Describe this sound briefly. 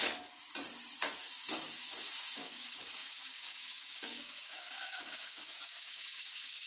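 Marinated yam pieces deep-frying in hot oil.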